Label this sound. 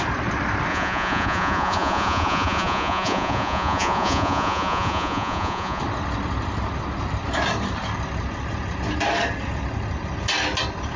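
vehicle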